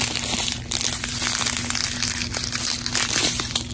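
Small plastic bags of round resin diamond-painting drills crinkling as they are handled and shuffled: a dense run of crackles that eases off near the end.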